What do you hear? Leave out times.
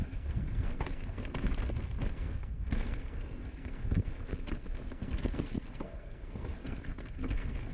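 Norco Range 29 mountain bike riding down a dirt and leaf-litter singletrack: a steady low rumble of tyres and wind on the camera microphone, broken by frequent short rattles and knocks of the chain and frame over bumps and roots.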